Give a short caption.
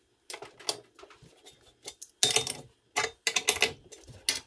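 Irregular metal clicks and clinks of a wrench working the bolts on a RotoPax fuel can's mounting plate, with tools set down on a wooden bench.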